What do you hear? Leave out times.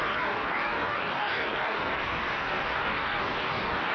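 Steady rush of wind and propeller noise picked up by the onboard camera of a Mini Talon RC plane in flight, its electric motor under way.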